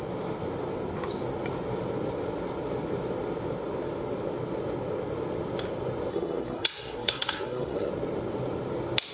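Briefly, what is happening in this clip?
Hand hammer striking a hot hex steel bar on an anvil.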